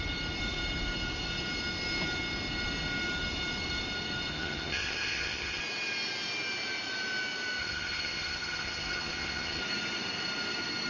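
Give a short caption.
AV-8B Harrier II jet engine (Rolls-Royce Pegasus turbofan) running on the ground: first a loud low rumble.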